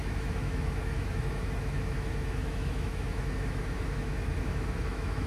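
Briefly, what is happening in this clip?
Steady low rumble of a road vehicle in motion, with a constant hum over it.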